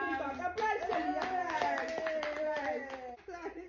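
Hands clapping quickly, about five or six claps a second, under a woman's long held voice that slides slowly down in pitch; both die away about three and a half seconds in.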